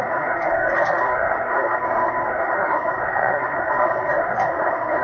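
Morse code from the M12 numbers station heard through a Tecsun H-501x shortwave receiver in single-sideband (USB) mode: a steady-pitched beep keyed on and off in dots and dashes over constant shortwave static and hiss.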